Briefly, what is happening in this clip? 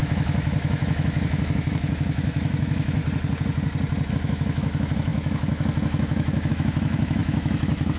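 A 2013–2014 Can-Am Spyder's Rotax V-twin engine idling with an even, lumpy pulse through a long polished RLS aftermarket exhaust.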